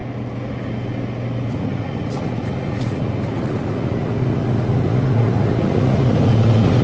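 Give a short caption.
Road traffic passing close by.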